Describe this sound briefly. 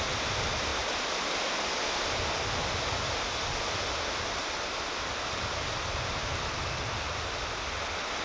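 Sea waves washing onto a rocky shore: a steady, even rush of surf.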